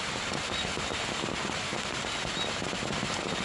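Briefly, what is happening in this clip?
Heavy rain falling steadily on forest foliage, a dense run of individual drops striking close by.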